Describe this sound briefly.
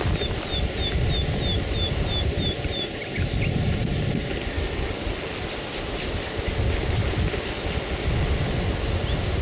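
Wind buffeting the microphone in gusts.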